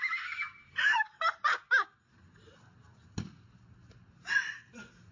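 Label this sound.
explosion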